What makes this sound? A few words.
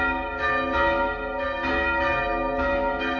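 church bell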